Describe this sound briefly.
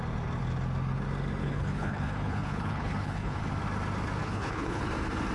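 A truck engine running steadily, a low hum under a constant rush of noise.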